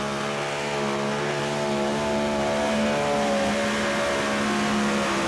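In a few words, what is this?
tractor engine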